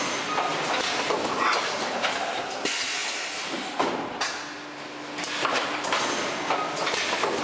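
Thermoform fill-seal packaging machine running: its pneumatic cylinders hiss with compressed air in spells every second or two, with sharp metallic clacks as the forming and sealing station cycles.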